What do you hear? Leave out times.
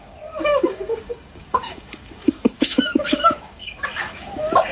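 Rubber screaming chicken toy squeezed again and again, giving short squeaky squawks that bend in pitch.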